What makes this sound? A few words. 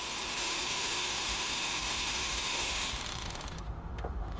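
power ratchet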